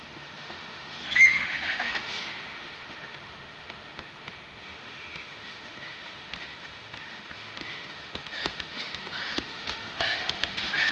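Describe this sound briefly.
Outdoor ambience with birds calling.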